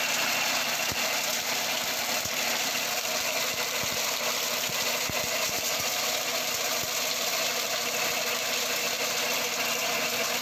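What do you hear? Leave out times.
Mini tractor engine running steadily, driving a sugarcane de-trashing machine whose belt-driven drums spin as it works through the cane rows, with a constant mechanical rattle over the engine drone.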